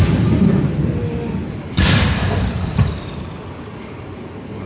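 Fireworks shells bursting in the sky. The rumbling echo of a burst fades over the first second or so, a loud bang about two seconds in rolls away in a long echo, and a smaller crack follows a second later.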